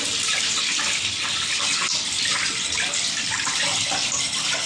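Tap water running steadily into a sink, with small clicks and splashes, cutting off abruptly near the end.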